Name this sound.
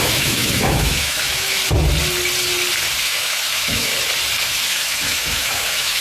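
frying pan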